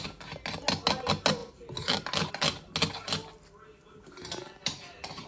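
Knife chopping quickly on a cutting board: a fast run of sharp taps, several a second, thinning out in the second half.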